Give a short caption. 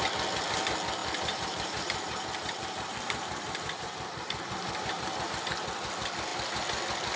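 Eicher tractor's diesel engine running steadily at a constant speed with an even, fast beat, driving a belt-driven irrigation water pump. Water gushes from the pump's discharge pipe into a field channel.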